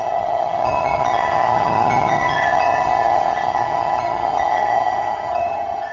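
Wind chimes ringing, with many overlapping notes sustaining and fresh higher notes struck every so often, over a soft rush of wind that swells about a second in.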